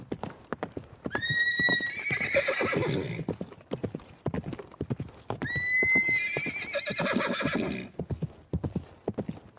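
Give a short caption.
Horses neighing loudly several times.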